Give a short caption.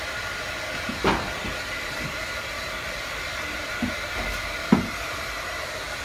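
Corded handheld hot-air dryer blowing steadily with a whine, drying a fresh matte topcoat on a painted wooden sign.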